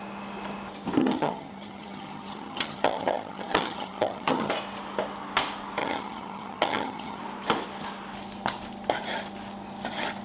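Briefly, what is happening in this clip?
Kitchen knife cutting raw chicken on a cutting board.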